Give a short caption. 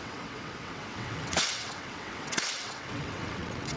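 Non-blowback CO2 air pistol shooting steel BBs.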